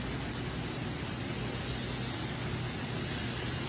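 Egg and pancake batter sizzling steadily in a frying pan over medium heat.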